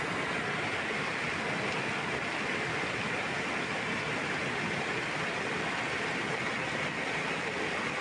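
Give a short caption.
Loud, steady rush of a muddy flood torrent of water and debris pouring down a channel after a landslide.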